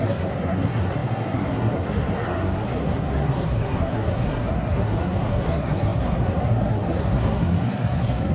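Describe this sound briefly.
Canadian Pacific freight train's autorack and double-stack container cars rolling across a steel truss railway bridge: a steady, loud rumble and rattle of the wheels, with scattered sharp high clicks.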